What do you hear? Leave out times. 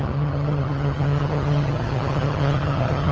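Wheel loader's diesel engine running, its speed stepping up and down as the machine drives and works the hydraulic bale clamp.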